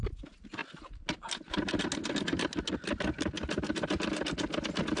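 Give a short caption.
Ratchet wrench clicking while undoing a 14 mm nut on the top mount of a car's front strut.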